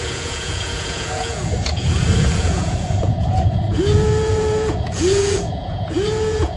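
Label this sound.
toy excavator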